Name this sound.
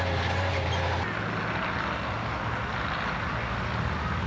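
truck engine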